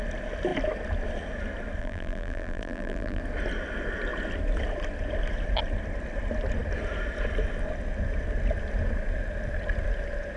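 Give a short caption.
Underwater recording dominated by a heavy low rumble and a steady drone, typical of a boat's engine heard through the water.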